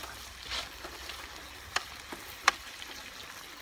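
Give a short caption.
A cooking utensil clicking against a frying pan several times as pieces of meat and potato are stirred, over a faint steady hiss of frying.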